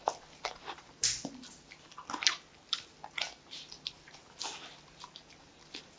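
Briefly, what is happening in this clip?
Dachshund eating off a slate board: irregular wet chewing and crunching of chicken, tofu, carrot and broccoli, with quick sharp clicks of bites.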